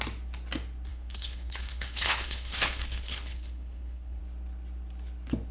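Foil wrapper of a football trading-card pack crinkling and crackling as hands open it and pull out the cards. The rustling is thickest in the first half, with a single click near the end.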